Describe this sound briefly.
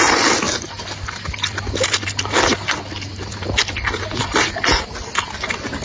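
Noisy slurping and chewing of spicy rice noodles in broth.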